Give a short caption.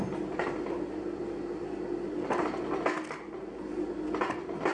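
Old black sewing machine stitching without thread: the needle mechanism clicks and rattles in runs that stop and start as the material is guided along a curved line, over a steady background hum.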